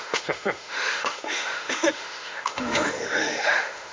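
A person's voice in short wordless bits, with several sharp clicks in the first three seconds and a brief falling voiced sound about three seconds in.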